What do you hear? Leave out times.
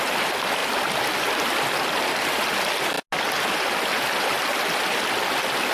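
Shallow rocky stream rushing and splashing over stones in a steady, even rush of water.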